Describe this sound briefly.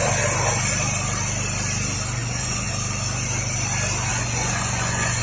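Pressure washer running with a steady hum while its spray gun hisses, putting a sodium hypochlorite soft-wash application onto vinyl siding.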